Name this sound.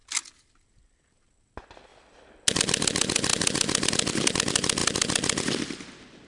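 shotgun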